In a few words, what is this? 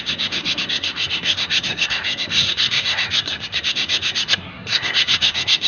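sandpaper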